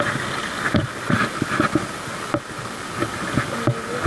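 Sharp knocks and clicks from handling a spinning rod and reel, the three loudest about a second and a half apart, over the steady rush of a flowing creek.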